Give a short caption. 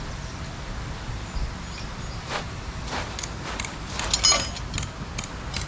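Hammer blows driving a tie-down stake into the ground.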